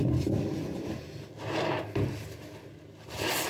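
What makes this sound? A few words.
sponge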